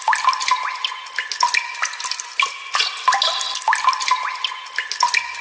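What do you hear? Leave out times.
Water splashing and dripping, a dense run of quick plinking drops, standing in for a man urinating onto a raincoat.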